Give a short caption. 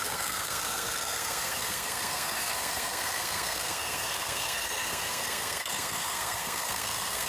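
Impact wrench running hard as it turns the screw of a ball joint press, pressing a new fan clutch bearing into a Jeep 4.0 A/C compressor bracket.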